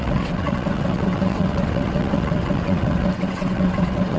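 Outrigger fishing boat's engine idling with a steady, even hum.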